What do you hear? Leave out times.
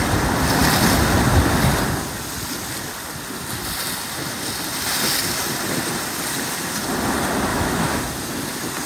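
Ocean waves breaking on shore rocks and surging white water through a narrow gap between them.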